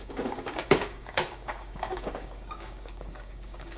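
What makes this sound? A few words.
handling noise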